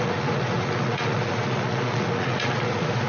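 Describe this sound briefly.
A steady low hum throughout, with a few light, sharp clicks spread through, as fishing line and tackle are handled.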